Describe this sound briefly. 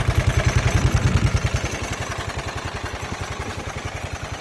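Kinroad XT250GK buggy's 250cc engine idling with a steady, even firing beat.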